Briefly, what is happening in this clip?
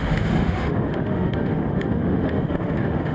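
Wind buffeting the microphone, with rain and rushing water on the deck of an ocean racing yacht under sail in a squall.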